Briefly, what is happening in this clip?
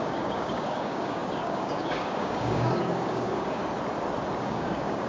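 Trackside outdoor ambience: a steady low rush of background noise with faint bird chirps.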